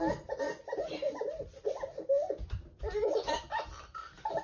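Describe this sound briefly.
Baby laughing hard in a long run of short, repeated giggles.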